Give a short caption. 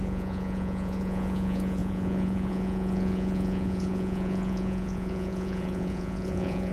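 A boat's motor running steadily at low speed, a constant even hum, with water washing around the hull.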